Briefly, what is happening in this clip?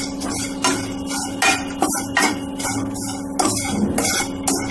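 Wooden spatula scraping and tapping against a nonstick frying pan as dry semolina and chopped nuts are stirred while they roast: a quick, irregular run of light clicks and scrapes.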